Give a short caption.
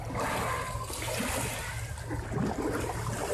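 Small sea waves lapping and splashing irregularly against a rocky shore, with a low rumble underneath.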